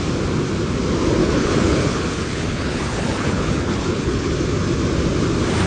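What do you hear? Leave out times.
Ocean surf breaking on a beach.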